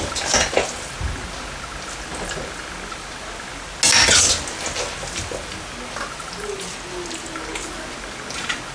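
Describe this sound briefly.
Metal slotted skimmer knocking and scraping against a stainless steel pot while cooked rice is stirred and scooped out.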